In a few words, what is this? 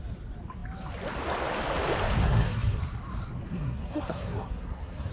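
wind and waves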